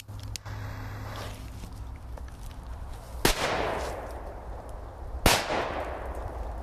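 Small flash firecrackers going off one after another: three sharp bangs, about two seconds apart, starting about halfway in. Each bang trails off over about half a second.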